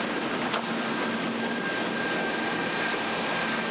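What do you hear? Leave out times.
Twin Mercury 350 outboard motors running at speed, a steady engine drone mixed with the rush of hull spray.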